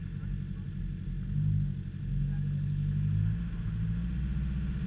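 Land Rover Discovery engine running at low revs off-road, its note rising and falling a few times as the throttle is worked.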